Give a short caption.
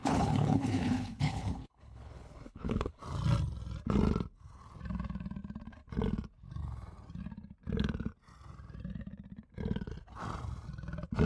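A big cat roaring and growling.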